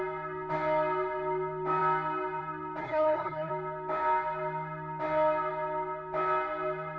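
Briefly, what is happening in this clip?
The bells of Würzburg's Neumünster collegiate church ringing together, swinging.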